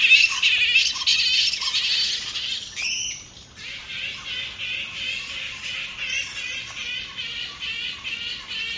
Byron bay. Fruit Bat colony
A colony of hundreds of Fruit Bats wakes up in a local wetland. Their calls can be heard throughout the night as they fly over houses and farms in search of fruit and nectar.